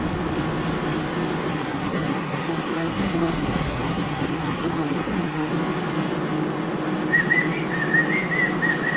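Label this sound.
whistling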